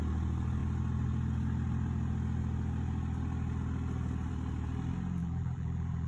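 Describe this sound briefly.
A vehicle engine running steadily, a loud low drone whose pitch shifts slightly now and then.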